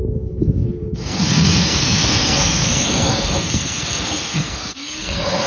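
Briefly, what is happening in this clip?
A bristle wheel brush scrubs inside a foam-covered exhaust tip.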